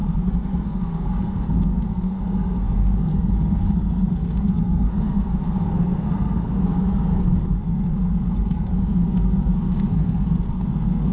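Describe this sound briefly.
Steady low wind rumble buffeting a bike-mounted camera's microphone while cycling along a paved lane, with a few faint clicks.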